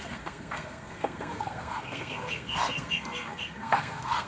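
Backyard poultry calling: soft clucks and runs of quick, evenly spaced high chirps, with a sharp tap near the end.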